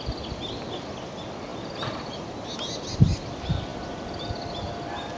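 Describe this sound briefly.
Small birds chirping and singing over a quiet rural background, with a few low thumps.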